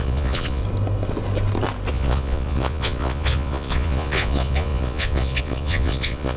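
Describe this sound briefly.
Close-miked eating of cold alkaline-water noodles: slurping up the strands and chewing, with many quick wet mouth clicks and smacks, over a steady low hum.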